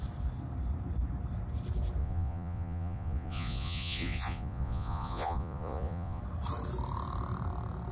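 Crickets chirping in a steady high trill. About three and a half seconds in, a rush of noise builds and ends in a sharp crack, followed by another sharp click about a second later and a short rush after that, as a lightsaber blade lights up and is swung.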